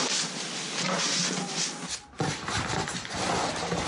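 Cardboard box flaps and a black fabric disc golf bag rustling, rubbing and knocking as the bag is handled inside its shipping box and pulled out, in irregular scuffs with a short gap a little past one and a half seconds in.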